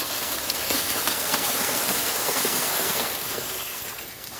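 A pair of racing bulls and their jockey splashing through a flooded, muddy rice paddy: a steady wash of splashing noise that eases a little near the end.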